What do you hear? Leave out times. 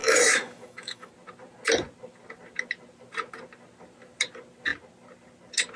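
Light metallic clicks, ticks and small scrapes of screws and a small hand tool being handled while fitting a CNC router's Z-axis mount.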